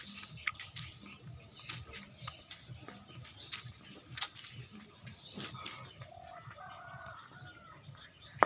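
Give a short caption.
Small birds chirping over and over in quiet outdoor ambience.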